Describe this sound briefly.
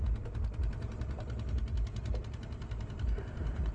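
Gusting wind buffeting the microphone, a loud wavering low rumble.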